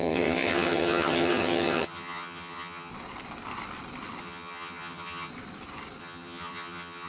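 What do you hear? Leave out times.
Gas canister camp stove burning steadily under a kettle.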